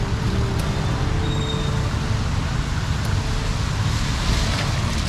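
Road traffic: cars passing close by on a wet street, a steady rumble of engines with tyre hiss.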